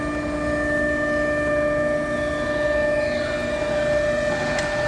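Industrial machine running with a steady whine over a low rumble, with a short hiss about three seconds in.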